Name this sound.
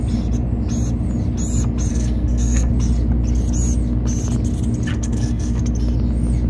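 woodpecker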